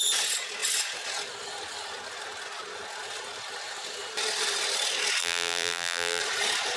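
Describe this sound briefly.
Bench drill press running, its twist bit cutting into a square metal tube held in a machine vise, a steady grinding noise over the motor hum that gets louder in two spells while the bit bites.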